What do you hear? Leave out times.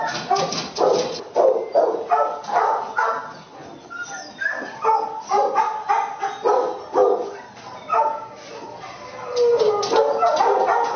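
Dogs in shelter kennels barking and yipping, many calls overlapping almost without pause, loud throughout.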